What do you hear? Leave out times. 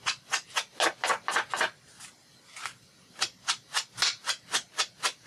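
Ink blending tool rapidly dabbed and swiped along the edges of a paper piece to ink them.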